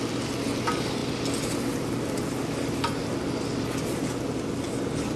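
Strawberries, brown sugar and butter sizzling faintly in a hot stainless saucepan while a wooden spoon stirs them, with two light spoon clicks against the pan.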